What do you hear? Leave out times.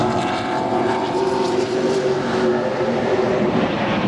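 Super late model race cars' V8 engines running at speed on the track during practice. Their pitch rises and falls as the cars come around, and the sound stays steady with no break.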